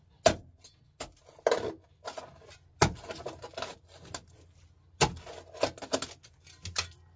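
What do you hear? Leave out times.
Small army shovel chopping into rocky dirt.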